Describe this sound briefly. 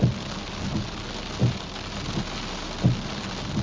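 Steady rain hissing on a car's windows and body.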